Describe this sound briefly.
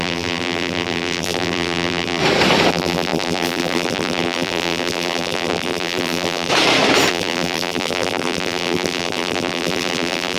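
A freight train hauled by an EF210 electric locomotive passes close by. Its container wagons' wheels clatter steadily over the track.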